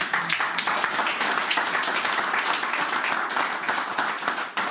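Small audience applauding, starting suddenly just after the start and going on steadily as a dense patter of hand claps.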